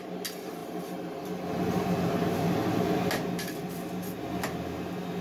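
Metal ladle clanking and scraping against a steel wok as mee goreng is stir-fried, several sharp strikes over steady sizzling and gas-burner noise.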